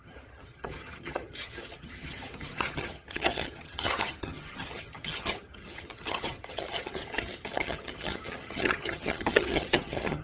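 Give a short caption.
Hands pressing and kneading thick slime in a glass bowl: a stream of small wet crackles, squelches and snaps.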